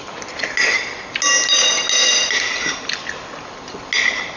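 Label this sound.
cutlery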